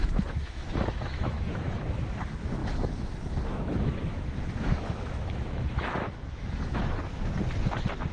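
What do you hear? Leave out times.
Wind buffeting a helmet-mounted GoPro's microphone on a fast mountain-bike descent, over tyres rolling on a dirt trail, with scattered sharp clicks and rattles from the bike over bumps.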